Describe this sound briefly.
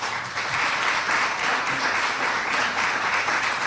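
Audience applauding.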